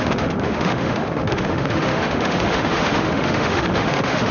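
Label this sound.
wind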